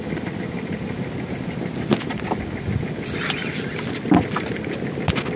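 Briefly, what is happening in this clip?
A few sharp clicks and knocks at irregular intervals.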